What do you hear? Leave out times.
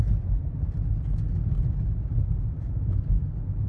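Inside the cabin of a 2006 Chrysler 300 with a 3.5-litre V6.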